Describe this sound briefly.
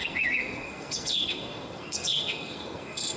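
Birds singing.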